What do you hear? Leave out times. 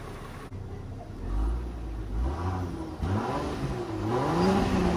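Stock 2020 Land Rover Defender P400's 3.0-litre turbocharged and supercharged mild-hybrid six-cylinder engine, breathing through its heavily muffled factory exhaust, starting cold and holding a steady fast idle.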